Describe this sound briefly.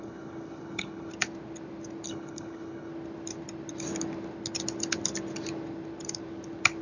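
Computer keyboard keys clicking as a terminal command is typed: a few single keystrokes.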